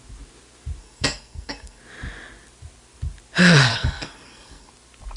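A woman sighs about three and a half seconds in: a breathy exhale with a brief voiced sound dropping in pitch. A softer breath comes before it, along with a few faint clicks and low taps from a laptop keyboard and desk.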